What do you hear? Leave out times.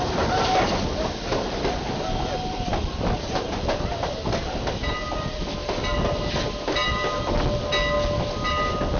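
Strasburg Rail Road train pulling out, its wheels rumbling and clacking over the rail joints.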